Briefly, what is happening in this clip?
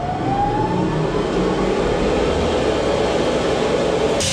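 Machinery running with a steady mechanical noise.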